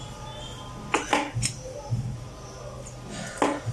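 Blue plastic spoon clicking against the mixing bowl and gel bottle as aloe vera gel is scooped into the oil mixture: a few short, sharp clicks, two together about a second in and one more near the end.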